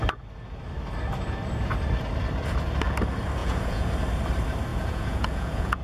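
Two New York, Susquehanna & Western diesel locomotives running light, a steady low engine rumble as they approach. The sound drops abruptly about half a second in, then builds back.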